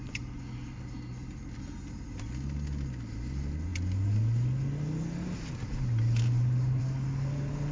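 Audi 100 Quattro Turbo's 2.2-litre MC ten-valve turbocharged five-cylinder engine heard from inside the cabin, accelerating from low speed. The revs climb, drop at an upshift, climb again, drop at a second upshift just past the middle, then pull steadily.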